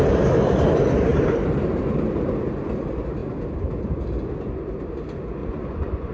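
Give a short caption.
New York City subway train running by, its wheels clattering over the rail joints.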